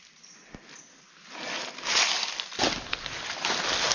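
Footsteps and brushing through ferns and undergrowth on loose ground, with a few sharp snaps or crunches. It starts after a second and a half of near silence.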